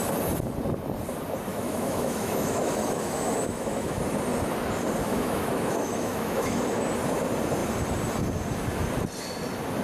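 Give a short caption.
Express passenger train of LHB coaches running past at close range: steady rumble of steel wheels on the rails.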